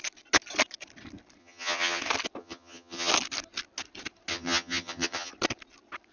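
Sped-up handling sounds of clay work on a plastic sheet: a rapid run of sharp clicks and crinkling rustles from the plastic and a thin tool trimming soft clay around a steel plate.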